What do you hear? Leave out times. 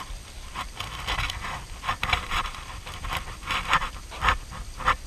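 A hiker breathing hard while walking, with steps on a wooden boardwalk and clothing rustle.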